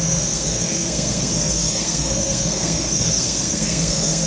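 Steady outdoor background noise: a low rumble with a constant high-pitched insect drone above it.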